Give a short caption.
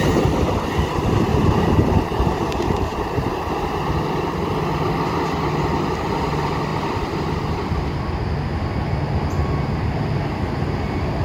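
EXO commuter train approaching and passing underneath.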